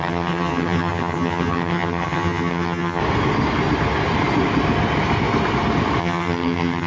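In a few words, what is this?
passenger train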